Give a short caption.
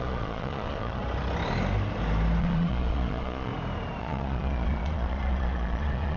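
Diesel engine of a 1992 Ford LTL9000 tri-axle dump truck running and changing speed.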